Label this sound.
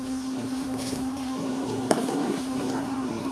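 cookware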